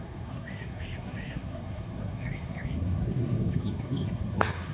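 A driver striking a golf ball off the tee: a single sharp crack about four and a half seconds in. Birds chirp throughout.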